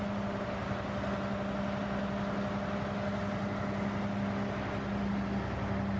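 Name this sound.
truck engine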